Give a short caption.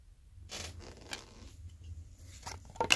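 2016 Donruss Optic football cards being handled and slid across each other by hand.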